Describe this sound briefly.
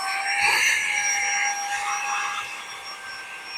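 Cordless handheld vacuum cleaner running with a steady high whine, its crevice tool drawn along a couch seam. The pitch wavers slightly and the rush of suction rises and falls as the nozzle presses into the seam.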